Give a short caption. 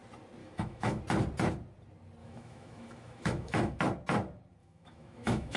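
Hammering with a wooden block on the CV joint of a Jeep Wrangler JK front driveshaft as it is taken apart: quick runs of three to five sharp knocks with pauses between, and a few single blows.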